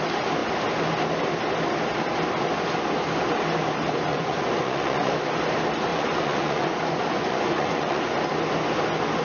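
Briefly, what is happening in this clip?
Diesel engines and hydraulics of demolition excavators, including a Liebherr R 950 Demolition long-front (200 kW engine), running steadily under load with a dense mechanical rumble as the high-reach boom breaks down the building.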